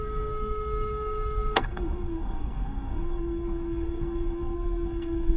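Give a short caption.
An old RV loudspeaker driven by a function generator, sounding a steady test tone.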